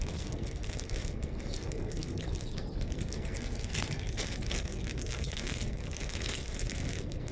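Plastic bread bag crinkling as it is handled and pulled open, with one sharp snap about three and a half seconds in.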